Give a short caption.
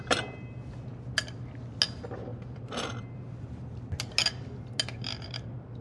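Metal spoon clinking against a glass bowl and glassware knocking on the table while shrimp ceviche is spooned into a martini glass.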